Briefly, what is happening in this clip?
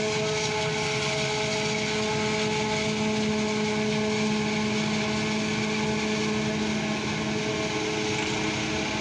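Self-propelled forage harvester chopping standing maize for silage, with a Massey Ferguson 385 tractor pulling the trailer alongside: a loud, steady machinery drone made of several held tones over a hiss.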